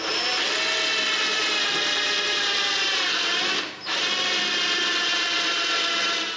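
Electric hand drill with a large twist bit boring into wood: the motor winds up, whines steadily under load, cuts out for a moment about halfway, then runs again and stops shortly before the end.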